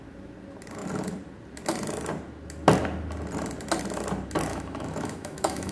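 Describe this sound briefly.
Setting sliders of a de Colmar arithmometer being pushed along their brass slots, giving a run of small, irregular metallic clicks as each slider steps through its positions. The sliders are being set to 9 to check that they run without too much drag.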